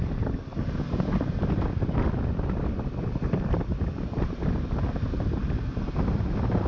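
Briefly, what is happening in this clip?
Wind buffeting the microphone of a riding motorcyclist's camera: a loud, constantly fluttering rumble over the sound of the moving bike.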